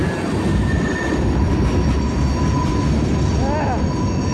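Freight train of hopper cars and boxcars rolling past at close range: a loud, steady rumble of wheels on rail with thin, high wheel-squeal tones held over it.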